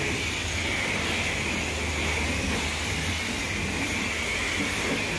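Self-serve car wash high-pressure wand spraying a jet of water onto a car's bodywork: a steady, loud hiss of spray with a low hum underneath.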